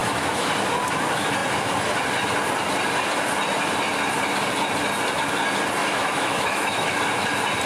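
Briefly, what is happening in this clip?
Loud, steady rumble and rattle of heavy machinery running without a break.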